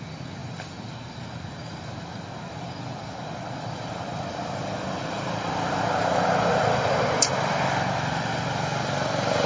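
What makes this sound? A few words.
vehicle engine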